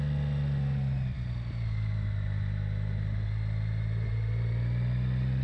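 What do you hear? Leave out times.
Motorcycle engine running while riding, its note rising and falling with the throttle and speed.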